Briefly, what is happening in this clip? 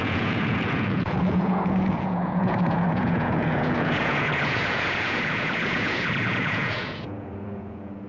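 Air-raid soundtrack: propeller warplane engines droning, with repeated falling-pitch passes as the planes dive. Heavy gunfire and explosions run through it.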